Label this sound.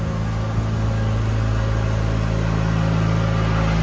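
mower engine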